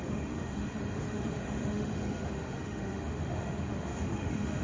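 CN freight train rolling past, its covered hopper cars and tank cars making a steady rumble on the rails. A faint steady high whine runs over it.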